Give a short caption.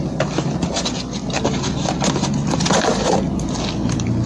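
Light clicks and scrapes of a plastic fuel-filter cartridge being handled.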